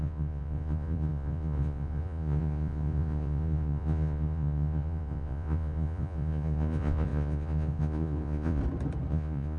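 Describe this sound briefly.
Rail motorcar (track speeder) engine running steadily as it travels along the track, a loud, even drone with a few faint clicks.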